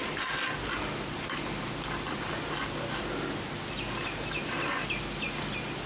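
A few light clicks and taps as a small circuit board is handled and positioned, then faint room tone with a short run of faint high chirps about three and a half to four and a half seconds in.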